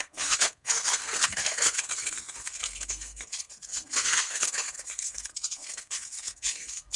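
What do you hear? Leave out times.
Crepe paper crinkling and rustling as it is twisted by hand into a tight rope, in irregular crackles.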